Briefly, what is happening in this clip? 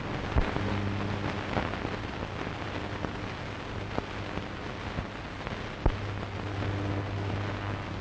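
Surface noise of an old 1940s newsreel soundtrack: a steady hiss with a few sharp pops and clicks, and a faint low hum that fades in and out.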